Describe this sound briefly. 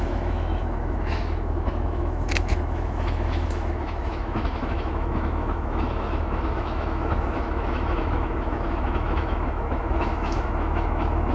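Narrow-gauge train approaching from a distance: a steady low rumble of the train running on the rails, with a few faint clicks.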